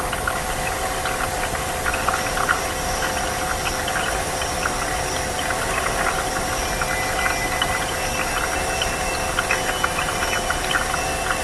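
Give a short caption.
A running aquarium's steady hum, with water gurgling and many small crackling ticks scattered through it.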